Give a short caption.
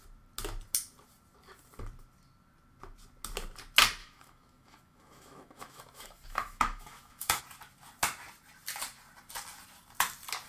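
A sealed trading-card hobby box being slit open with a utility knife and unpacked: short scraping cuts, crinkling wrap and light cardboard clicks and knocks, coming in irregular bursts with quiet gaps between.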